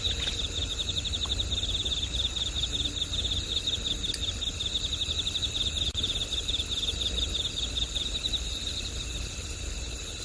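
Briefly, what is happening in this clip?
Night insects trilling in a steady, high, fast-pulsing chorus, with a low rumble underneath.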